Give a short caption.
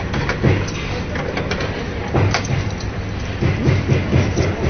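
Metal cutlery clinking against plates and bowls in scattered light taps.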